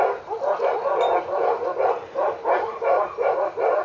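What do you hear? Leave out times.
Dogs barking in a rapid, near-continuous stream of short barks throughout.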